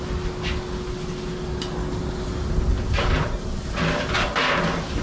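Two brief noisy sounds from steaks and tongs being worked on a hot Weber Q barbecue grill, about three and four and a half seconds in, the second louder, over a faint steady hum.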